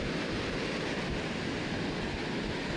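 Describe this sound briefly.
Steady rush of surf breaking on the shore, mixed with wind noise on the microphone.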